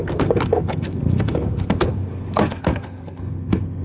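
A quick, irregular run of sharp taps and knocks close to the microphone, thinning out about three seconds in.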